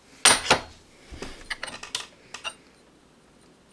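Small red clay teaware clinking and tapping, the teapot and its lid being handled: a sharp clink about half a second in, a second one just after, then a few lighter taps.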